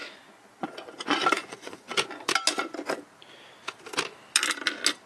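Clicks, rattles and clatter from a coin-operated candy vending machine as the key lock on its top is undone and the lid is lifted off, with keys jangling. The knocks come in scattered clusters, not a steady rhythm.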